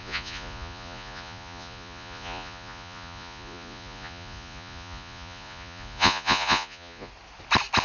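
Airsoft gunfire: a quiet outdoor lull, then a short burst of rapid sharp cracks about five and a half seconds in and a second string of quick shots near the end.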